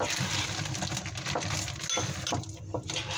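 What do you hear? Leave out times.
Metal spoon stirring mashed boiled eggs and mayonnaise in a ceramic bowl: irregular clinks and scrapes of metal on the bowl, mixed with soft wet stirring of the mixture.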